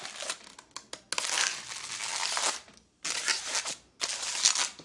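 Inflated latex modeling balloon being rubbed and twisted in the hands while a loop twist is made: a scratchy crinkling rub that comes in several stretches with short breaks.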